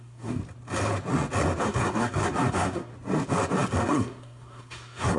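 Hand saw cutting through wood with quick back-and-forth strokes, about three a second, cutting the shoulders of a half-lap joint by hand. The sawing starts about half a second in, stops briefly near the end and then starts again.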